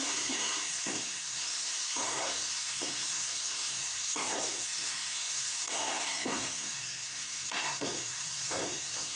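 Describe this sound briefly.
Ponnaganti greens (dwarf copperleaf) sizzling in oil in a frying pan while a spatula stirs them, with a steady frying hiss under irregular scrapes and taps of the spatula against the pan.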